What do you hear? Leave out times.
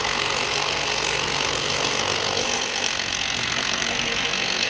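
Cordless drill boring a latch hole into the edge of a wooden panel door with a long wood bit.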